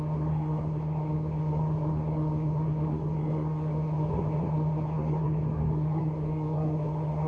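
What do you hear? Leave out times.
Outboard motor running steadily at speed, driving a small aluminum fishing boat, with water rushing past the hull. The engine note holds one steady pitch throughout.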